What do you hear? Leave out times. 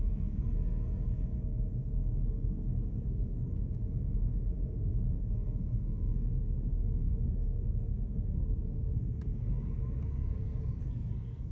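Car interior noise while driving slowly at about 20 mph: a steady low rumble of engine and tyres with a faint steady hum.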